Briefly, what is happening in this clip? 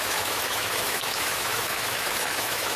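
Dense patter of falling water, like rain on a surface: a steady hiss with scattered sharp drop ticks.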